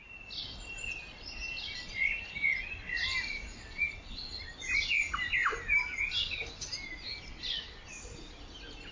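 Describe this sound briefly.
A chorus of several wild garden birds singing and calling at once, a dense overlapping run of quick high chirps and trills.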